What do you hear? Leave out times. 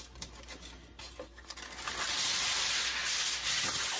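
Aluminium foil crinkling and rustling as a sheet is pulled from the roll and draped over a tray of chicken.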